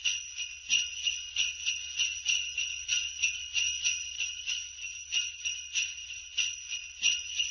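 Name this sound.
sleigh bells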